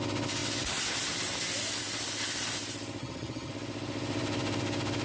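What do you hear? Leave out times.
Piston air compressor running with a steady pulsing hum.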